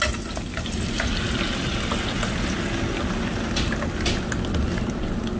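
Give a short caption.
Oil sizzling softly in a nonstick frying pan around a sprig of epazote.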